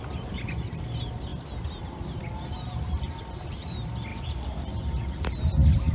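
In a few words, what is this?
birds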